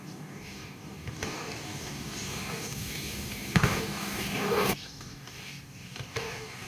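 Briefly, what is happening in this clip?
BMX bike on a concrete skatepark bowl.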